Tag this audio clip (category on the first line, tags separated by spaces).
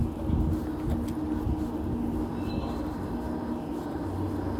Sound effects > Vehicles
city Tampere traffic tram